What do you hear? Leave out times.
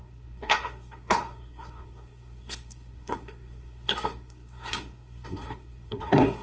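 Hand tools being handled and set down on a work surface: irregular clinks, clicks and knocks with a few brief rustles.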